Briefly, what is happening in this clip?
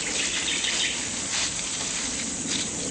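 A cow cropping grass, with faint tearing ticks now and then, over a steady high insect drone.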